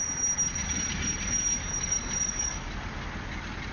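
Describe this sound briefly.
British Rail Class 47 diesel locomotive, Sulzer twelve-cylinder engine running as it moves slowly along a tight run-round loop.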